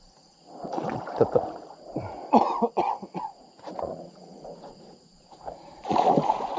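Hooked giant snakehead (Channa micropeltes) thrashing at the surface beside a boat: water splashing in three irregular bursts.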